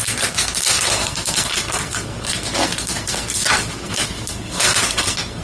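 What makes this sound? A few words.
card pack wrapper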